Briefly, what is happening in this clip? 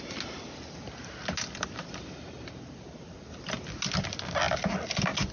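Clear photopolymer stamps being handled and set down in a Mini Misti stamp positioning tool.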